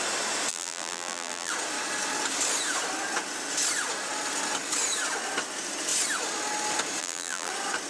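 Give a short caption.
Steel rolling mill running.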